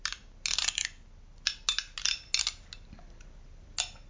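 Metal spoon stirring mayonnaise and grainy mustard in a glass bowl, clinking and scraping against the glass about seven times at an uneven pace.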